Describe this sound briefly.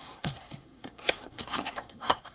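Cardboard and paper packaging handled and opened by hand: box flaps scraping and rubbing, paper tearing and crinkling, with many short sharp clicks scattered throughout.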